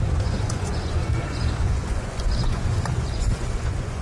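Wind rumbling on the microphone, uneven and gusty, with a few scattered sharp clicks.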